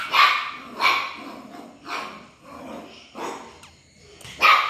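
Small dog barking repeatedly: about seven short, sharp barks at uneven intervals, the loudest at the start and again near the end.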